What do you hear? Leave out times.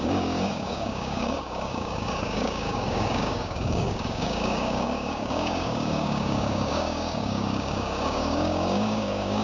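Dirt bike engine running hard while being ridden along a trail.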